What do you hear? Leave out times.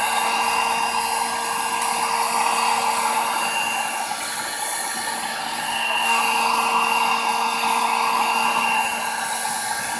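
Gloved hands rubbing and handling a garden hose and its fitting in short bursts.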